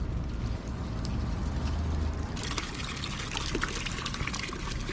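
Fountain water splashing and trickling into a stone basin, cutting in abruptly about halfway through as a dense, crackly hiss. A low rumble of wind or handling noise comes before it.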